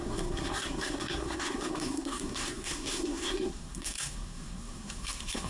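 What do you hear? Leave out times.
Fingers prying and scraping at a small cardboard case whose contents are stuck, making scattered light clicks and scratches.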